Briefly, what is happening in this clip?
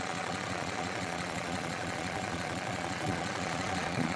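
2007 Dodge Ram 2500HD's Cummins turbo-diesel inline-six idling steadily.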